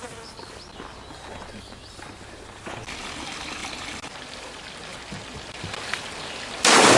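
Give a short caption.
A big splash in a pond.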